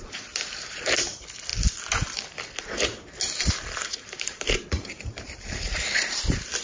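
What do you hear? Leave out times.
Hands kneading, squeezing and pulling a large mass of slime mixed with small foam beads and glitter, giving a dense run of irregular squelching pops, crackles and clicks.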